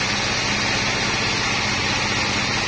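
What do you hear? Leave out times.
Large sawmill band saw running steadily as its blade cuts lengthwise through a long timber beam, with a constant machine hum underneath.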